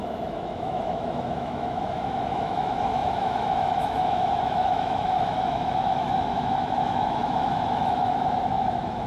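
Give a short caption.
Metro train running noise heard from inside the carriage.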